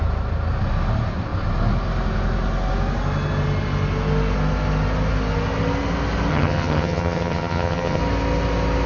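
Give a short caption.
Diesel engine of a Manitou rotating telehandler running as the machine drives, a steady rumble with a whine that drifts slightly up and down in pitch.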